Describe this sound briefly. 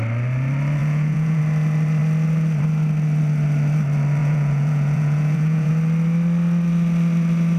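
BMW S1000R's inline-four engine heard from the rider's seat as the bike accelerates.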